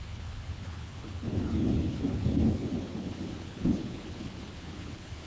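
Severe thunderstorm: steady rain and strong wind, with a deep rumble that swells about one and a half seconds in and a sharp low thump near four seconds.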